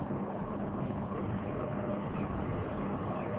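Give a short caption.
Heavy industrial machinery of a coal-yard stacker-reclaimer running: a steady mechanical hum with a few held tones from its drives, and runs of faint, short, high chirps.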